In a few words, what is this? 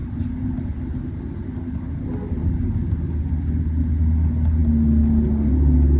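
rumble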